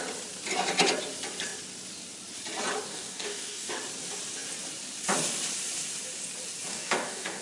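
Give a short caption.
Meat sizzling on a gas grill over open flame: a steady hiss, with scattered short clicks and knocks.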